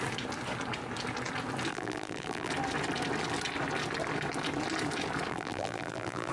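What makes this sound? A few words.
knife chopping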